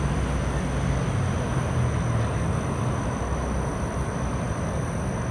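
Steady low rumble of distant road traffic, with a thin, steady high-pitched hum above it.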